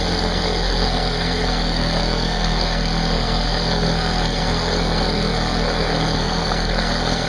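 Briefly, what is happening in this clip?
British Seagull 102 two-stroke outboard motor running steadily in a test barrel, its propeller churning the water.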